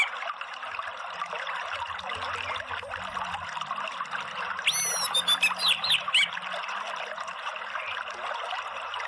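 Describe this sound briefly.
Orange-headed thrush calls over running stream water.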